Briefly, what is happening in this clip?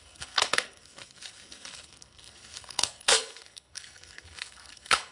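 Packaging material crinkling and tearing while a parcel is wrapped, in irregular short bursts with a few sharper ones.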